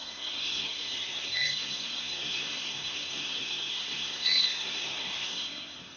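Orient kitchen chimney hood's blower running with a steady airy rush. Its touch panel beeps twice as buttons are pressed, and the fan noise drops away near the end.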